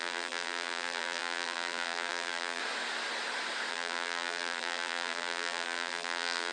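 Steady background hiss with a faint low hum underneath, unchanging throughout.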